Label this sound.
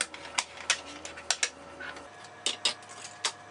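dishes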